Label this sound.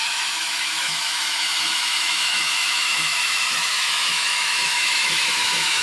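steam locomotive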